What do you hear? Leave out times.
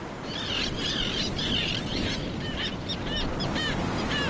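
Sea surf washing onto a beach in a steady rush.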